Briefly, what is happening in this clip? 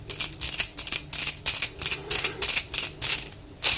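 Light, irregular metal clicks and scrapes as a small precision screwdriver turns in the screw at the back of a mortise lock cylinder.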